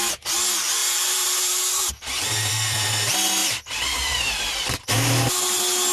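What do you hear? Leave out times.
Parkside cordless drill-driver driving screws into metal hinges on wooden boards, running in short start-stop bursts with pauses between.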